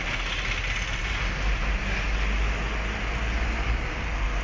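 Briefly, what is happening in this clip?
Road and engine noise inside a moving car.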